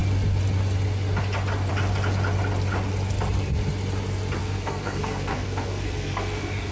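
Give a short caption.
A steady low mechanical hum of a motor running.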